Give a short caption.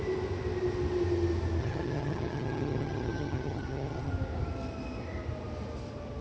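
Seibu 2000 series electric train running, with rumble from the running gear and a motor and gear whine whose pitch falls steadily as the train slows.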